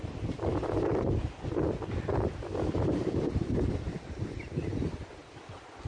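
Wind buffeting the microphone in uneven gusts, a low rumbling rush that surges and eases, dying down near the end.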